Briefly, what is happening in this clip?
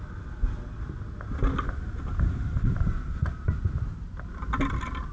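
Scattered knocks and clunks of a firefighter's boots and tools on a flat roof, over a low steady rumble.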